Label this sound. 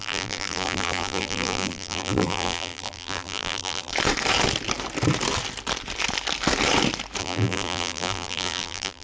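card pack wrapper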